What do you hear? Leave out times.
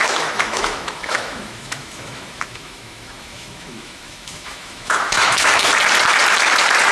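Audience applauding in a large hall.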